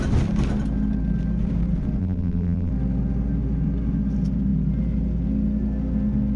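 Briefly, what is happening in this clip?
Engine of a moving motor vehicle humming steadily at cruising speed, with road and wind noise.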